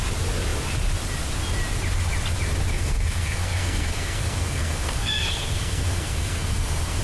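A small songbird sings a run of about nine quick, evenly spaced notes, followed a few seconds later by a short, higher chirp. All of it sits over a steady low rumble, which is the loudest sound throughout.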